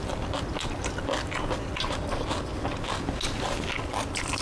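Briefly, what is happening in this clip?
Crunching and chewing of raw vegetables: many short, crisp bites and chews in steady succession.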